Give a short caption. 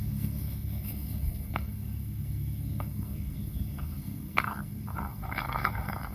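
A steady low background rumble with a few faint clicks.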